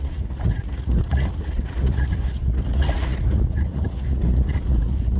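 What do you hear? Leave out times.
Wind buffeting the microphone of a camera on a mountain bike during a fast descent, over the sound of tyres rolling across dry leaves and dirt. Short clicks and rattles from the bike are scattered throughout.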